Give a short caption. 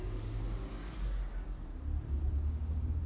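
A car driving slowly past close by on the street.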